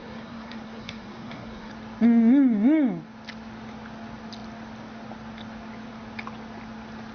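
Eating sounds of a person slurping up long pasta noodles and chewing, with small wet mouth clicks throughout. About two seconds in, a short hummed "mm-mm" rises and falls in pitch, the loudest sound here. A steady low hum runs underneath.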